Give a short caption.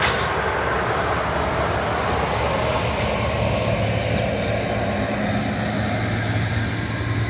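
Amtrak Pacific Surfliner passenger train passing.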